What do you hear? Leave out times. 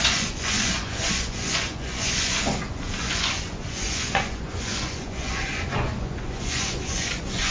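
Mini paint roller rolling wet paint across the wooden top of a bedroom unit: a rubbing, slightly sticky swish with each back-and-forth stroke.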